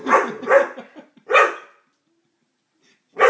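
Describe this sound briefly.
Doberman barking repeatedly in quick runs of several barks each.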